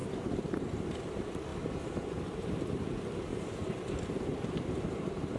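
Wind buffeting the microphone: a steady, low rumble that flutters in loudness.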